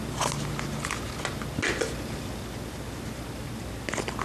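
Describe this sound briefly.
Light, scattered clicks and crackles of a thin plastic wax-melt tub being handled.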